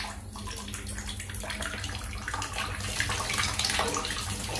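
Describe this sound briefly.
Water splashing in short, irregular bursts as a black-capped lory bathes in a shallow dish, beating its wings in the water.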